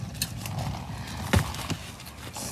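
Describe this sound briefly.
Roller skate wheels rolling on rough pavement, a steady low rumble, with several sharp clacks.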